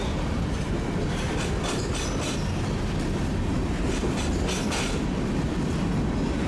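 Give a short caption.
Freight train of covered grain hopper cars rolling past at speed, with a steady rumble of wheels on rail.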